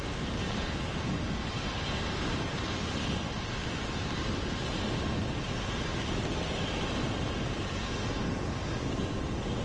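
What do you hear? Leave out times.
Car driving on rain-wet city roads.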